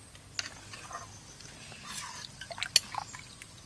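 Braised goat stew being ladled over noodles in a ceramic bowl: soft wet spooning sounds with a few sharp clicks of utensils against the bowl.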